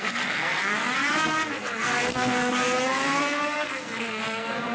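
Drag-racing cars launching off the start line and accelerating down the strip, the engine note climbing through the gears with a sudden drop in pitch at each shift, about one and a half and four seconds in.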